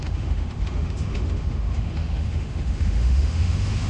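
Steady low rumble of a bus driving over a rough off-road track, heard from inside, with a few short rattles in the first second and a half.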